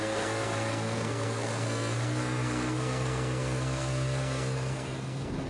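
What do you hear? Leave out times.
Outboard motor of a small aluminium boat running at speed.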